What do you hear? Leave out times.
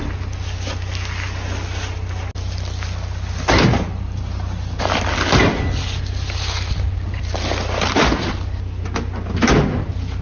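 Heavy feed sacks dropped one after another into a pickup truck's bed.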